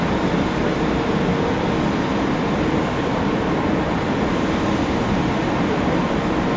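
Steady rumble of ship engines mixed with the rush of propeller-churned water as a harbour tug works alongside a container ship, with a faint steady hum underneath.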